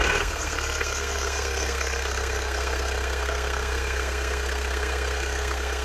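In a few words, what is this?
diesel engine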